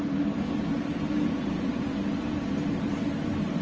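A steady low mechanical drone that stays the same throughout.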